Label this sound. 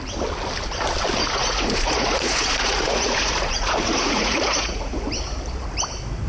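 bow and water splashing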